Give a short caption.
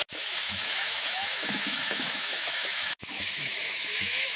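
Chicken pieces and masala sizzling in hot oil in a blackened iron kadai, with a spatula stirring and scraping them around the pan. The sizzle breaks off for an instant a few times.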